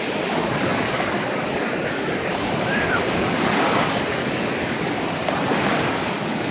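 Sea surf breaking and washing in over shallow water, a steady rushing wash.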